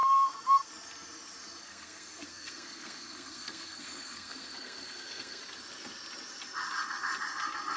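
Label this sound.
model locomotive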